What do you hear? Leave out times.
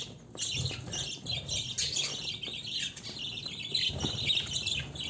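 A flock of budgerigars chattering continuously, a dense mix of fast, high chirps and squawks.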